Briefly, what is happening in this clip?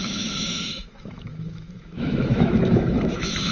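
A scuba diver breathing underwater through a regulator.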